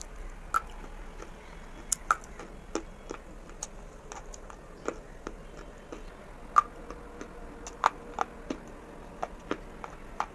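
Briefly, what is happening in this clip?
Sticks of school chalk being bitten and chewed close to the microphone.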